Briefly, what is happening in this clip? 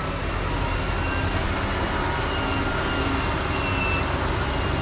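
Heavy diesel truck engine running steadily with a low rumble, as on a dump truck working a dirt site.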